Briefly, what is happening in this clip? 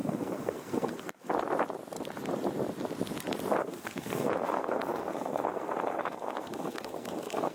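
Wind buffeting a handheld camera's microphone while riding a bicycle: a loud, uneven rush of noise with rattles and knocks from handling.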